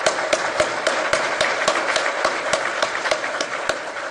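Audience applauding, with one pair of hands clapping loudly close by at about four claps a second. The close clapping stops near the end and the applause dies away.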